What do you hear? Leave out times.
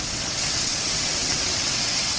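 Heavy rain pouring down steadily, a dense even hiss.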